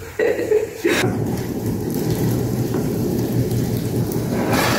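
Roti frying on the hot plate of an electric roti maker, a faint sizzle that grows louder near the end, with a sharp click about a second in.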